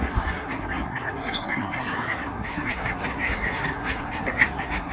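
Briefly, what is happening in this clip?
Mallard ducks quacking over and over, a flock calling together while being fed.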